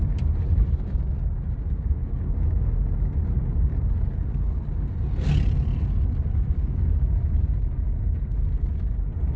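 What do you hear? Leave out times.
A car driving: a steady, loud low rumble of road and engine noise, with a few faint brief rustles over it.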